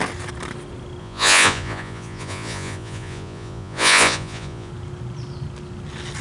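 Thin stainless steel knife blade drawn across a diamond sharpening stone to finish the edge: two loud scraping strokes about two and a half seconds apart, with fainter scrapes between them and near the end.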